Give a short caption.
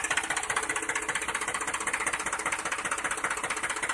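A steady, rapid mechanical rattle, like a small engine running.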